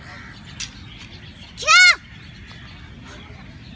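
A young girl's single short, loud kiai (karate shout) about two seconds in, its pitch rising and then falling, over faint outdoor background noise.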